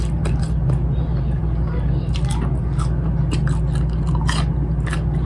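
Close-miked chewing of french fries: wet mouth clicks and lip smacks scattered irregularly over a steady low hum.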